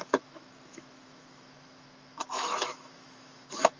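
Hands handling a sealed cardboard trading-card box and its loose plastic shrink wrap. There are a few light clicks and taps at the start, a short crinkling rustle about two and a half seconds in, and another couple of clicks near the end.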